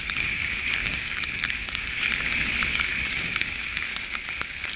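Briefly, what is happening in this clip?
Snowboard running through fresh powder snow: a steady hiss with a constant fine crackle of snow spray hitting the camera.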